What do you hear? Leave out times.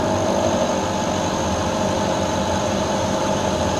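Milling machine spindle running, its coated solid carbide end mill taking a light 1 mm cut across a free-machining steel cylinder blank.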